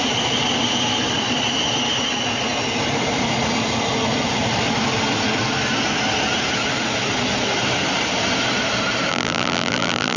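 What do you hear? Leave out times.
Thameslink Class 700 electric multiple unit passing at speed: a steady loud rush of wheels on rail and air.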